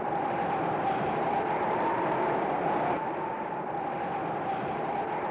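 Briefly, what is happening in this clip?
Steady rush of wind and tyre noise from a camera mounted on a racing bicycle riding at speed in a bunch of road cyclists.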